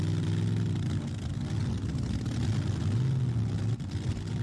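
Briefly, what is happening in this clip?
Several supercharged V8 drag-boat engines idling together.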